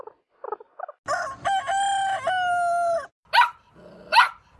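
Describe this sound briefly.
A string of different animal calls, one after another.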